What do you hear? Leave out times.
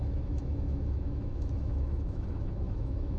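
Steady low rumble of a coach bus's engine and tyres heard from inside the cabin while driving on the highway, with a faint steady whine that shifts pitch a couple of times.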